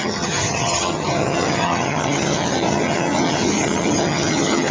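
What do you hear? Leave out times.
Several junior speedway motorcycles racing, their engines revving up and down in overlapping pitches.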